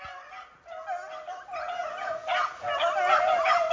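A pack of beagles baying together as they run a rabbit's trail, many overlapping howls, faint at first and louder from about one and a half seconds in.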